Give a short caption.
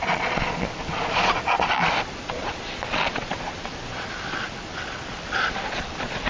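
Handling noise from a clear plastic blister package held in the hand.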